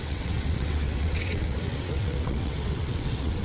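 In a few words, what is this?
road traffic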